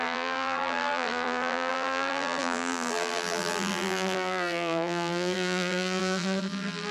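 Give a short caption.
Rally cars driven flat out one after another, engines revving hard. The pitch climbs through each gear and drops at every shift and under braking, with abrupt changes from one car to the next.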